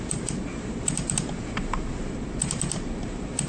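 Typing on a computer keyboard: short bursts of two to five quick keystrokes, with pauses between them.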